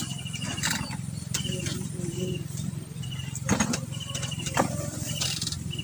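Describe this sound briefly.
Outdoor ambience over a low steady hum: a small animal repeats a short, rapid chirring call again and again, with a few sharp clicks.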